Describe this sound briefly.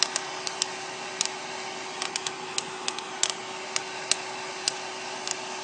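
West Bend Poppery hot-air popcorn popper's blower running steadily with a constant hum, while the coffee beans roasting in it crack with sharp, irregular pops, a sign that the roast has reached the crack stage.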